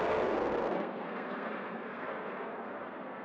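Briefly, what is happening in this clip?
Boeing 737-800's CFM56 jet engines at takeoff thrust as the airliner rolls past, lifts off and climbs away.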